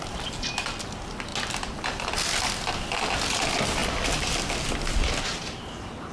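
Plastic medicine bag and packets crinkling and rustling as they are handled, loudest in the middle, with a dull thump about four and a half seconds in.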